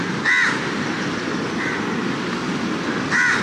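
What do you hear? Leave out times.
Crows cawing: repeated short, harsh calls in clusters, sometimes several birds overlapping, over a steady low wash of surf.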